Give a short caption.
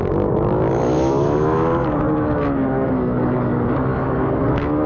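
Bucci BR12 GP minibike engine heard from the rider's onboard camera, over a steady rush of wind and spray.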